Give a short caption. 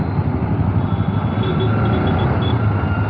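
Riding noise from a BMW G 310 motorcycle in city traffic: wind rushing over the microphone mixed with the single-cylinder engine running steadily, and other vehicles around it.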